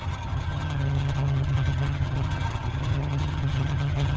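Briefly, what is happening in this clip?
Oliver 77 tractor's six-cylinder engine running steadily under a flat belt, driving a sawmill's circular saw that spins free without cutting.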